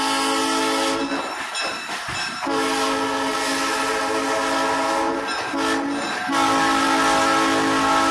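Locomotive horn sounding the grade-crossing signal: two long blasts, a short one and a final long blast, as the train approaches a road crossing. Wheels clatter on the rails underneath.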